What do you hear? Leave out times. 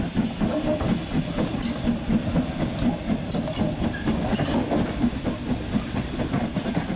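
Ex-British Army 0-6-0 saddle tank steam locomotive working under steam: a loud hiss of steam.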